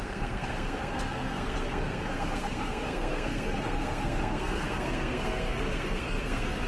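Subway train running, a loud, steady rumble with no breaks.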